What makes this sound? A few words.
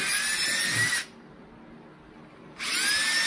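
cordless drill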